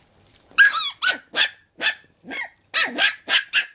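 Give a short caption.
Shiba Inu puppy barking at its mother in repeated bursts of quick, high-pitched yaps, demanding the dental chew she is gnawing.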